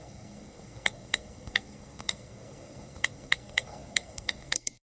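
Computer keyboard keys clicking in irregular keystrokes, about a dozen taps over a faint low hum, with a quick run of taps near the end.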